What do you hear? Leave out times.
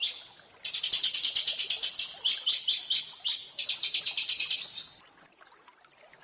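A small songbird singing in long, fast, harsh trills.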